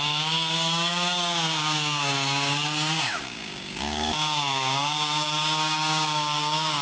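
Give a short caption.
Two-stroke chainsaw at full throttle cutting into the base of a standing tree trunk.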